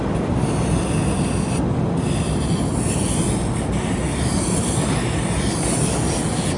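Sea surf washing over sand and drawing back, a steady rough scratching hiss over a deep rumble.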